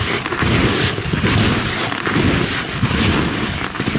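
Steps crunching through snow, about two a second.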